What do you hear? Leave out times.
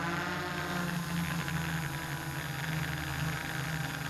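Electric motors and propellers of an S650APM hexcopter, heard close from the camera mounted on it, taking off and flying.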